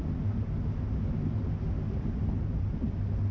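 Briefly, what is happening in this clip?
Steady low rumble of a Nissan X-Trail SUV wading through a shallow river, water washing around the car, with wind buffeting the outside-mounted camera's microphone.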